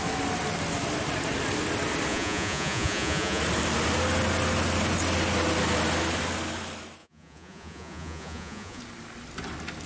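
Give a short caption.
Heavy vehicles running slowly over a muddy road, with crowd voices in the background. A steady low engine drone swells.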